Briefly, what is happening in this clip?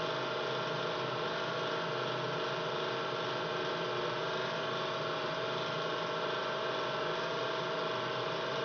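Potter's wheel drive running at a steady speed.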